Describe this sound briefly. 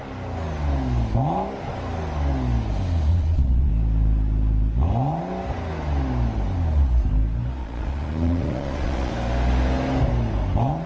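BMW F12 640i's turbocharged 3.0-litre inline-six heard at the tailpipes through a HE'ART aftermarket exhaust system.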